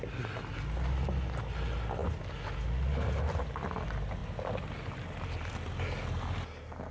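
Range Rover Sport crawling over a rocky trail: its tyres crunch and crackle over loose stones and gravel above a low rumble of the engine. The sound eases off about six and a half seconds in.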